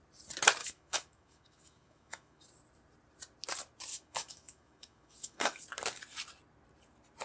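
Tarot cards being handled: the deck shuffled, and cards drawn and laid down on the table, in several short clusters of card rustles and flicks, about half a second in, around three and a half seconds in, around five and a half seconds in, and once more near the end.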